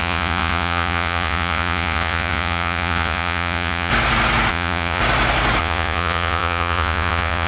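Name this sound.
motorcycle engine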